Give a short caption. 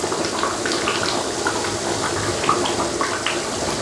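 Coconut-milk curry simmering gently in a wok, a faint steady bubbling, with occasional soft clicks and scrapes of a silicone spatula stirring through it.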